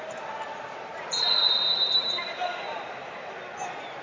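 A long, high whistle blast starts about a second in and lasts about two seconds, over a steady babble of voices that echoes in a large wrestling hall.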